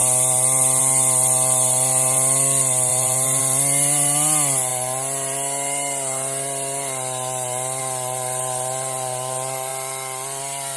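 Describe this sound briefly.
Two-stroke chainsaw held at full throttle, ripping a log lengthwise in a homemade chainsaw mill.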